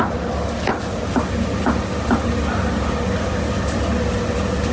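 A knife chopping on a cutting board: five sharp chops about half a second apart, stopping about two and a half seconds in, over a steady low hum.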